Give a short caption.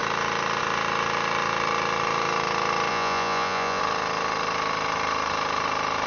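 Jensen 25GR toy steam engine running, first with a soft rhythmic chuffing of its piston.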